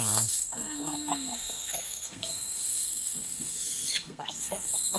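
Vervet monkeys screaming during a fight: several high-pitched screams overlap and are held for about four seconds, then break into shorter rising and falling cries near the end.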